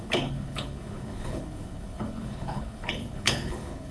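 A handful of faint, scattered clicks and ticks as the carriage of an Optimum TU 2004V mini lathe is wound along the bed, carrying a dial indicator along a test bar.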